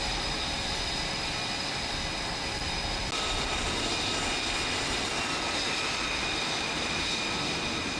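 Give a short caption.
F/A-18 jet engines running on a carrier flight deck: a steady jet roar with a high turbine whine.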